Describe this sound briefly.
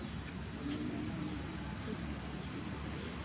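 Steady high-pitched drone of an insect chorus.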